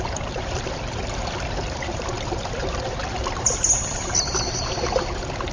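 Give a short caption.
Steady flowing-water noise.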